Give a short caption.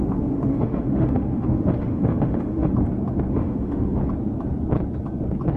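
Road noise inside a moving car.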